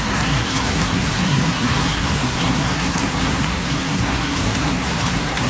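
Pork-wrapped enoki rolls sizzling and bubbling in a frying pan of soy-and-mirin sauce, a steady sizzle dotted with small crackles and pops as the sauce reduces.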